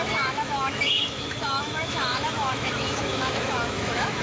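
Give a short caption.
A woman talking over street traffic noise.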